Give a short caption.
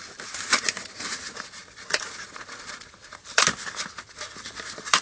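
Hands opening the taped end of a cardboard parts box: a quiet rustle of cardboard and tape, broken by three short, sharp snaps.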